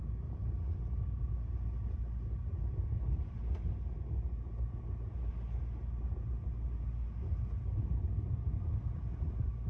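Steady low rumble of a sailboat motoring in calm conditions, with a faint steady high whine over it.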